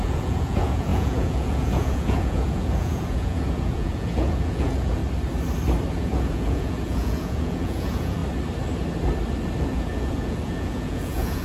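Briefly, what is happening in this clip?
Nankai 6000 series electric commuter train running past along the platform: a steady heavy rumble of its running gear, with wheels clacking irregularly over rail joints.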